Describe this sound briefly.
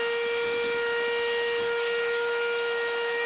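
Cordless leaf blower running with a faint, steady high-pitched motor whine.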